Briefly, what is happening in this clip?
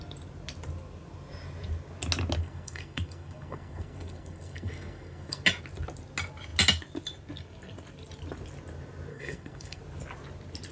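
Close-miked eating of keong macan (spotted babylon sea snails) in balado sauce: wet sucking and slurping of the meat and sauce from shells and fingers, with many sharp clicks of shells and a metal spoon against the glass bowl. A steady low hum runs underneath.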